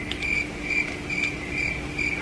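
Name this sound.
cricket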